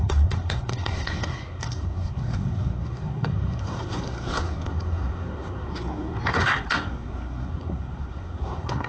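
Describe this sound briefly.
Tortilla-making sounds: a tortilla press clicks and knocks as masa is pressed, and its plastic lining scratches and rustles as it is opened and handled.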